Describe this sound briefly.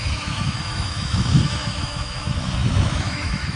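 Mikado Logo 500 3D electric RC helicopter flying low, its rotor and drive giving a steady high whine.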